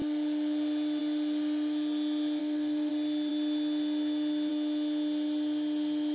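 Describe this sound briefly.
CNC router spindle motor running with a steady, unchanging whine.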